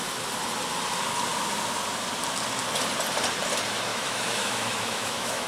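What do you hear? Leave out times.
Cars driving past close by on a wet road, over the rumble of a freight train's boxcars rolling slowly away on the track.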